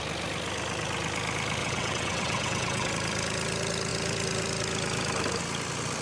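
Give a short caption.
Fiat 480 Special tractor's three-cylinder diesel engine running as the tractor drives over soft sandy ground.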